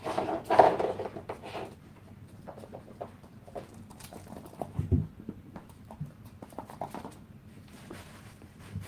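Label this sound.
dog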